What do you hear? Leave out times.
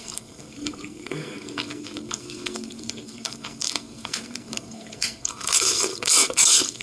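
Close-miked eating of a seafood boil: wet chewing, slurping and sucking, with scattered clicks and cracks of crab and crawfish shells being picked apart by hand.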